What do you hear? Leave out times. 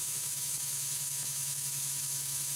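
Raw hamburger patties sizzling steadily on the hot plate of an electric smokeless grill, with a steady low hum beneath.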